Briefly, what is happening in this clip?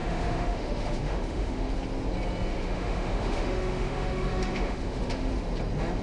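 Porsche 944 race car's four-cylinder engine under hard acceleration, heard from inside the cockpit. Its pitch climbs steadily through each gear.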